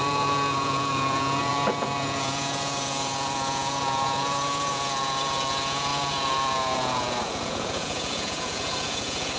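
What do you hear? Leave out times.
Homemade circular sawmill ripping a mahogany log into boards.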